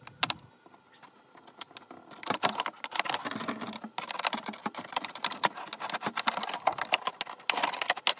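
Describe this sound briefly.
Kitchen scissors cutting through the thin, soft wall of a large plastic bottle, the plastic crackling and crinkling as it is cut and flexed.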